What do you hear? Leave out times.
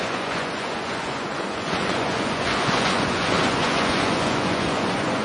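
Ocean waves: a steady rush of surf that swells and eases.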